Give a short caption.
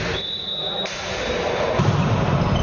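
Echoing sports-hall sound of a volleyball match between rallies.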